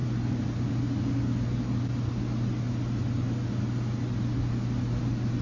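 A steady low hum of background room noise, even and unchanging throughout.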